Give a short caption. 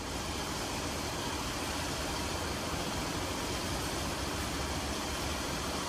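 Machinery running steadily.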